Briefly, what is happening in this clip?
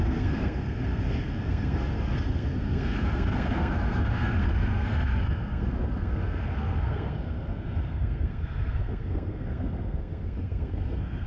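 Airbus A330-300 jet airliner's engines at takeoff power as it accelerates down the runway.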